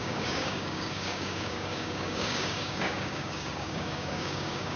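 Hitachi Zaxis 350 demolition excavator's diesel engine running steadily under hydraulic load. Over it come several short bursts of crunching and falling concrete as the crusher jaws bite into the building.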